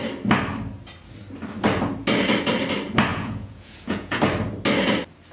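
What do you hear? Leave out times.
Irregular series of loud knocks and thumps as hands thrust down on a patient's lower back on a treatment table during a lumbar manipulation.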